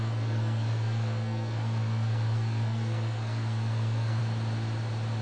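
The Cessna 310's twin piston engines and propellers running steadily, heard in the cockpit as a deep even hum under a hiss.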